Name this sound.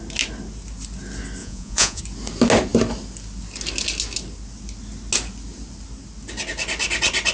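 marker pen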